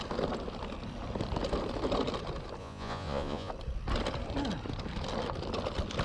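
Mountain bike running fast down a dirt forest trail: tyres on loose dirt and a constant rattle of the drivetrain, with many sharp clicks and knocks as it hits bumps. The rider finds the bike very rattly and thinks a link should come out of the chain, which points to a slapping, over-long chain.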